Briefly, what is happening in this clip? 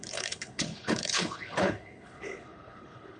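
Automatic wire harness taping machine working.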